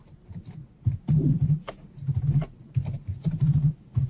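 Typing on a computer keyboard: an irregular run of key clicks with dull low thuds as a short entry is typed.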